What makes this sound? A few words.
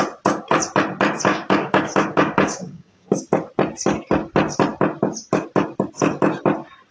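tapping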